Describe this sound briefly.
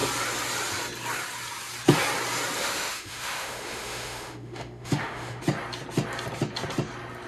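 Shark steam mop and its worn cloth pad being handled on the floor.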